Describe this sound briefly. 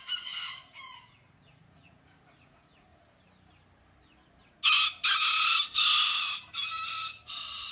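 A rooster crowing again and again.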